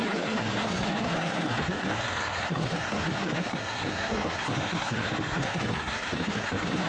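A dense, unbroken barrage of vedikkettu firecrackers, the blasts running together into a continuous crackling rumble.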